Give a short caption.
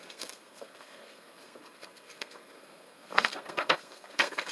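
Clear plastic packaging bag crinkling and rustling as it is handled, along with the cardboard box and its contents being moved, in irregular bursts.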